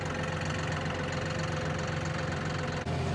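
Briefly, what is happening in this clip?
John Deere 5045E tractor's diesel engine running steadily under load while pulling a moldboard plow, heard from the operator's seat.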